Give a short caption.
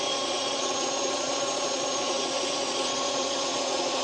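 Blower running steadily at full speed, a loud, even whine over a rush of air, its outlet fed through a length of garden hose to blow sand away.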